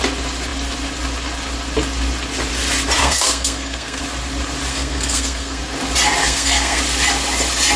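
Food sizzling in a stainless steel pot while spices are added, with a brief loud clatter about three seconds in. From about five and a half seconds in, a utensil stirs and scrapes against the pot.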